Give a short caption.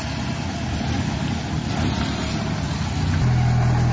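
An old pickup engine, fitted under a home-built wooden body, running as the vehicle drives slowly through a turn.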